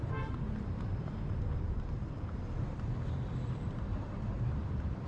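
Steady city street traffic noise, with one short car horn toot about half a second in.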